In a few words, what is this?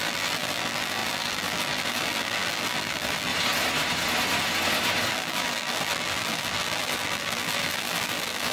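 vibrating feeder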